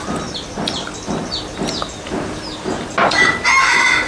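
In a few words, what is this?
rooster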